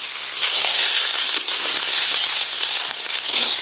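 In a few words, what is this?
frying food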